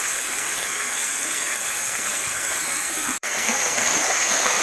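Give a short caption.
Shallow rocky stream babbling and trickling over stones.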